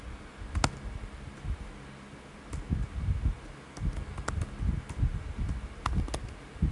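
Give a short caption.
Typing on a computer keyboard.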